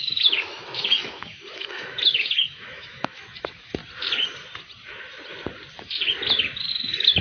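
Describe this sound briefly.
Bird calls.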